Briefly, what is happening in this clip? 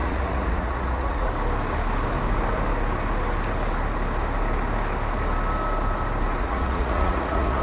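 Heavy truck's engine idling steadily while stopped, with short hisses of air from its brake system.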